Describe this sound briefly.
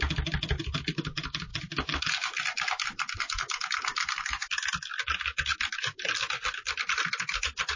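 Rapid typing on a ZIFRIEND ZA94 mechanical keyboard with Outemu red linear switches and PBT keycaps: a dense, continuous clatter of keystrokes as a sound test of the switches.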